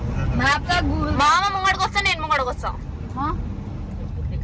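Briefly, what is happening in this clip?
Steady low road and engine rumble inside a moving MG car's cabin, with voices talking over it.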